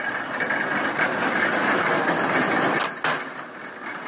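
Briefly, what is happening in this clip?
Vintage stationary hay baler running as hay is fed into its chamber: a steady mechanical clatter.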